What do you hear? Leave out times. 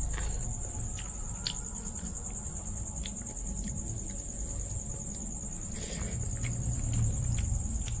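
Eating by hand: soft clicks and smacks of fingers working rice on a plate and of chewing, over a steady high-pitched trill of insects.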